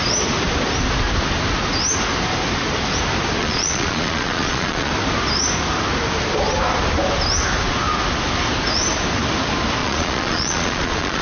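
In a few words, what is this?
bird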